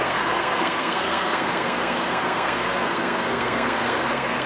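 GE P42DC diesel locomotive running steadily as it moves slowly with a short passenger train, a constant engine drone under an even hiss, with a thin high whine throughout.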